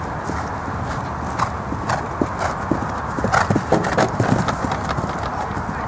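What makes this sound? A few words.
horse hooves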